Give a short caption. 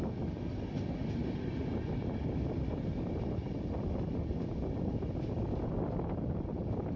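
Express passenger train pulling into a station: a steady, loud rumble of coaches running on the rails, with a few sharp clicks from the wheels.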